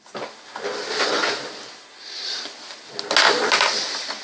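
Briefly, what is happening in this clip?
Handling noise from a small circuit board and multimeter test leads being moved about on a desk: rustling with a few sharp clicks and knocks.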